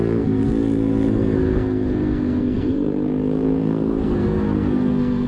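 Motorcycle engine running steadily at cruising speed, heard from the saddle with wind and road rumble. The engine note dips briefly a few times as the throttle eases and picks up again.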